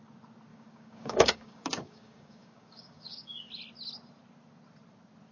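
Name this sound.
car door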